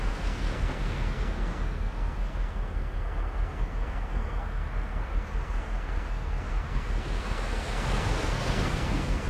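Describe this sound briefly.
Small waves washing on the fjord shore under a steady low rumble of wind on the microphone.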